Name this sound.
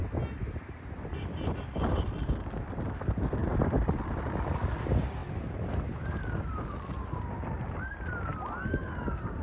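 siren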